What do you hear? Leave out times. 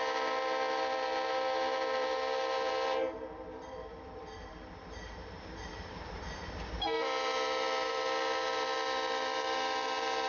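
Freight train's lead diesel locomotive sounding its multi-tone air horn in the grade-crossing pattern of long, long, short, long.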